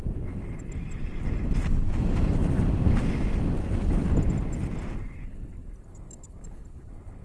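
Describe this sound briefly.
Wind buffeting a camera microphone in paraglider flight.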